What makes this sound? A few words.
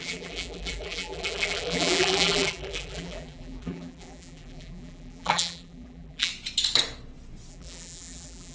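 sewing machine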